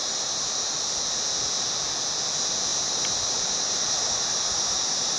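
A flooded river rushing steadily over rapids, with a steady high-pitched insect drone over the water noise.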